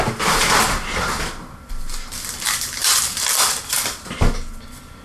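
Hockey card packs being handled and torn open: foil wrappers rustling and crinkling, with a few short, sharper rips and a soft thud about four seconds in.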